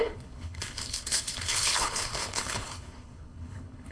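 Trading cards and crinkly foil pack wrappers being handled by hand: rustling with soft clicks, loudest around two seconds in and fading after.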